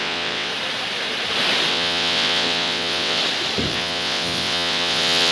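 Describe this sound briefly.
Heavy typhoon rain pouring down in a steady, dense hiss.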